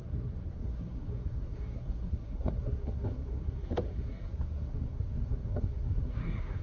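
A few light clicks and taps as the mower's tubular metal handle is handled and lined up for welding, over a steady low rumble.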